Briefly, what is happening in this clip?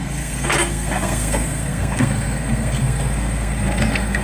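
Volvo EC210D crawler excavator's diesel engine running steadily under load as the machine swings and lowers its boom and bucket, with a few short clanks from the working gear.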